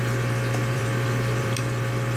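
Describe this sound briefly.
A steady low hum over a faint hiss.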